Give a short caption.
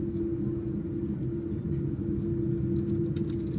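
Steady cabin drone of a twin-engine jet airliner taxiing: a constant hum over a low rumble from the engines at taxi power and the rolling gear.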